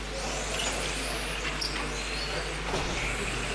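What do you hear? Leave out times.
Several electric RC touring cars racing round an indoor track: their high motor whines rise and fall as they accelerate and brake through the corners. A few sharp knocks cut through.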